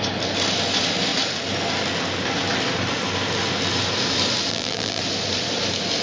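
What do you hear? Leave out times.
Pulverizer grinding machine running steadily.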